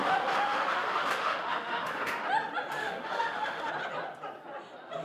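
Studio audience laughing, loud at first and fading toward the end.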